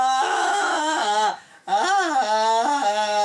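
A man singing two long, loud wordless notes, each sliding and wavering in pitch, with a short break about one and a half seconds in.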